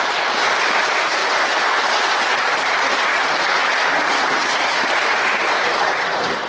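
Audience applauding steadily at the close of a talk, then cut off suddenly at the very end.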